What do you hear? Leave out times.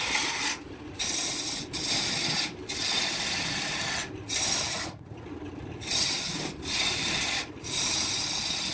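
Turning tool cutting into a spinning wood blank on a wood lathe: a loud scraping, shaving hiss that comes in quick strokes with many brief breaks as the tool is eased off and back onto the wood, over the steady run of the lathe.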